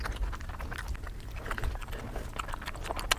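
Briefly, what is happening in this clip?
A person chewing a mouthful of steamed momo dumplings close to the microphone: irregular mouth clicks and smacks.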